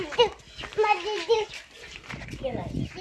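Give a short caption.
A small child's voice in short calls and babble, with a low rumble underneath.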